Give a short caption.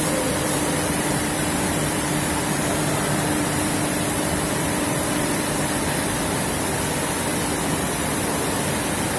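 Steady industrial noise of factory machinery in a large hall.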